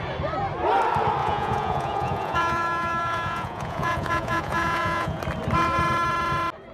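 Football crowd in the stands shouting and cheering, with a fan's horn blowing three long, steady blasts over it; the sound cuts off suddenly near the end.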